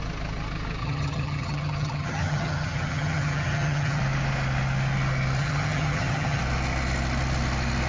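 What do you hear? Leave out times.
Mahindra 475 tractor's diesel engine running at a steady pitch as it drives along a dug trench pulling a trailer.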